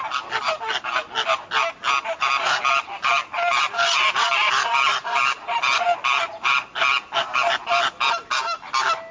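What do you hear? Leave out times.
A flock of American flamingos honking.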